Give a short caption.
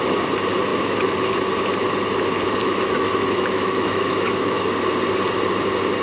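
Whippet mother licking her newborn wet pup, soft wet licking over a steady background hum and hiss.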